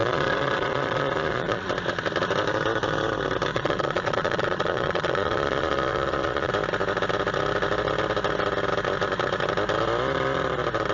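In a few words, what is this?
boat engine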